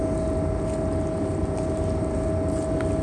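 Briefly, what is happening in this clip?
A wooden spoon stirring thick baked beans in a stainless steel mixing bowl, with a few light clicks as the spoon knocks the bowl. Under it runs a steady drone with a steady whine from the towboat's engines and machinery.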